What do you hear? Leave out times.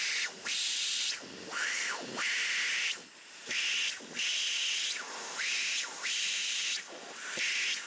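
Vacuum cleaner sucking through its metal wand.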